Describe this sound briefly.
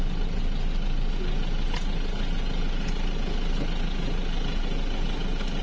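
Car engine and road noise heard from inside a taxi's cabin as it drives slowly along: a steady low rumble with a few light clicks.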